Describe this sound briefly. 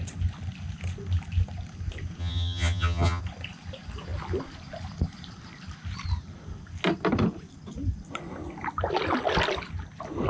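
Kayak paddle strokes in calm water: irregular splashes and drips as the blades dip and lift, with scattered sharp knocks.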